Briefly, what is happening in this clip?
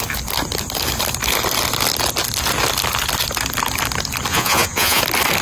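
Clear plastic bag crinkling as it is handled, with test leads shifting inside.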